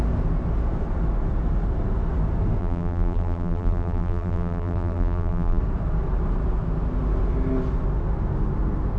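Car's engine and road noise droning steadily from inside the cabin at a steady highway cruise.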